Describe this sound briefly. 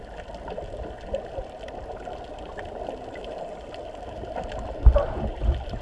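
Muffled underwater water noise picked up through a GoPro's waterproof housing.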